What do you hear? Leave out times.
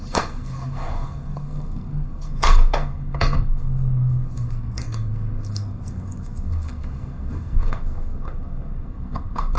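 Hockey trading cards and torn foil pack wrappers being handled: scattered sharp clicks and short rustles as cards are pulled and sorted.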